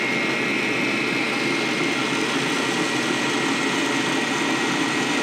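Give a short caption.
Planetary stand mixer motor running at its lowest speed, its wire whisk beating egg whites to stiff peaks.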